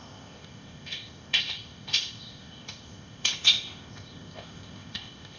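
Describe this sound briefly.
Scattered small metallic clicks and clinks of bolts, a curved washer and capped nuts being fitted and tightened with a small spanner to fix an exercise stepper's metal handlebar.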